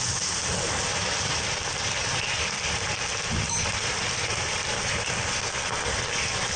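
Battered okra pieces deep-frying in hot oil: a steady sizzle with scattered small pops and crackles, one a little louder about three and a half seconds in.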